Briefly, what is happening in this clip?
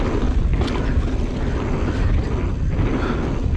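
Mountain bike being ridden along a dirt trail: a steady rushing noise with frequent rattles and knocks as the bike clatters over bumps.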